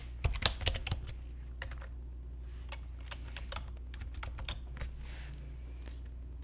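Computer keyboard keys clicking as code is typed, in short irregular runs with pauses between them, densest about half a second to one and a half seconds in. A steady low hum runs underneath.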